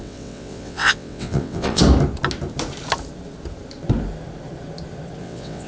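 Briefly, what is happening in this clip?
Someone making a cup of tea: scattered knocks and clinks of a ceramic mug and kettle on a worktop, and water poured from an electric kettle into a mug, over a low steady hum.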